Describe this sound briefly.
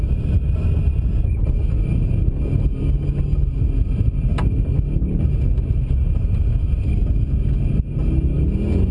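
Subaru WRX's turbocharged flat-four engine heard from inside the cabin, revving up and falling back again and again as the car is driven hard through slides, over a steady low rumble from the drivetrain and tyres.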